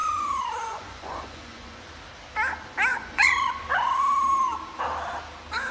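Young puppy trying to howl: a wavering howling cry at the start, a quick run of short yips around two and a half seconds in, then a longer arched howl about three and a half seconds in, a breathy huff, and one more short yelp near the end.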